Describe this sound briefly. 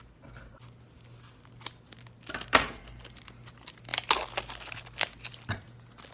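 Clear plastic wrapping on a pack of paper ephemera being cut with scissors and torn open. It crinkles in irregular bursts with sharp snips and clicks.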